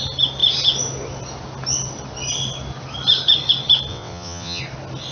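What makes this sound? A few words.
bird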